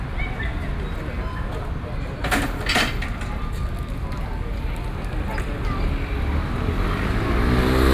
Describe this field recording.
Starting from convenience store, Out of the shop walked across, Binaural recordings